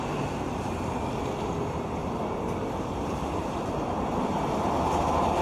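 Steady rushing ambience of a rainy city street, rain and traffic hiss on wet pavement, swelling louder near the end.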